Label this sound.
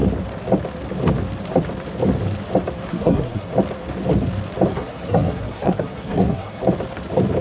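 thud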